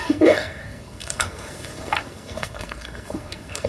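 Jelly beans being chewed with the mouth, small wet clicks and smacks scattered through, with a short vocal noise about half a second in.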